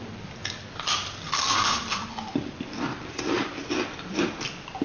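A person biting into a crisp fried wheat chicharrón de harina: a sharp crunch just over half a second in, a louder crunch half a second later, then close-up crunchy chewing about twice a second.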